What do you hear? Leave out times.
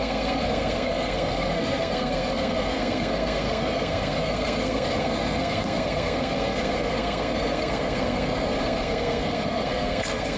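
A steady mechanical drone.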